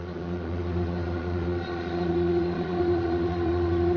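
Dinghy outboard motor running steadily under way, a continuous pitched drone that grows slightly louder over the first couple of seconds and then holds.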